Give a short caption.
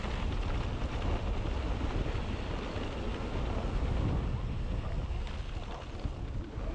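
Wind buffeting the microphone and the rolling rumble of a mountain bike riding fast down a dirt trail.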